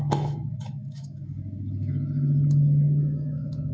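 A few light clicks and taps of plastic kitchenware being handled, a small jar with its lid and a plastic spoon in a plastic bowl, over a steady low hum.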